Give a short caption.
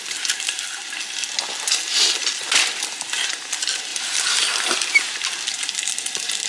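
Eating with chopsticks from a paper cup: scattered sharp clicks and a few short louder scrapes, over a faint continuous crackle.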